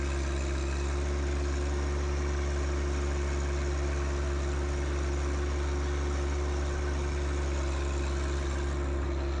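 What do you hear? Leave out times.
John Deere 1025R compact tractor's three-cylinder diesel engine running loud and steady at an even speed.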